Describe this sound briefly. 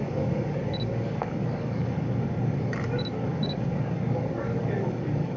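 Canon EOS 5D Mark IV DSLR sounding three short high focus-confirmation beeps.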